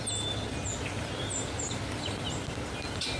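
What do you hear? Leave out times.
Small birds chirping and calling in short scattered notes over a steady low background rumble, with a few sharp clicks.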